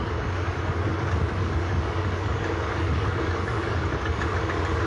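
Indian Railways passenger coach running along the track, heard from inside the coach as a loud, steady rumble with a low hum.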